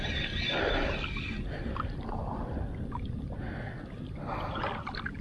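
Water splashing and sloshing at the side of a small fishing boat while a hooked fish is fought. The loudest splash comes about a second in and another near five seconds.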